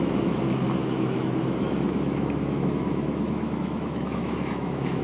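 Land Rover Defender engine running steadily at low revs under load as the SUV crawls over rocks.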